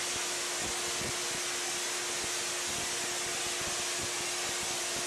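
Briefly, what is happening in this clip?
Half-wave Tesla coil firing, its 50-inch arc jumping between the two toploads: a loud, steady spark buzz with one constant tone in it.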